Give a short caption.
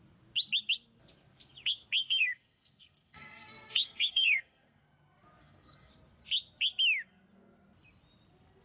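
Red-whiskered bulbul chirping.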